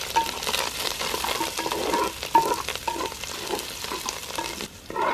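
Sliced shallots, green chillies and curry leaves sizzling in hot coconut oil in a clay pot, with many fine crackles, while a wooden spatula stirs them round the pot.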